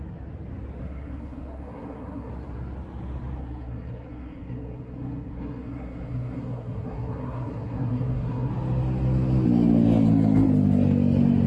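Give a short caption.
A road vehicle passing close by over a steady traffic hum.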